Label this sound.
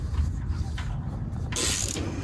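ratchet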